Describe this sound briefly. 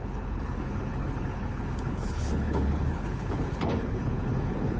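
Kobelco SK250LC excavator's diesel engine running steadily while the long-reach arm and bucket are worked hydraulically.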